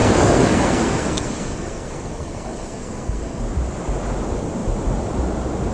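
Ocean surf washing up the beach, swelling louder about half a second in and then settling to a steady wash.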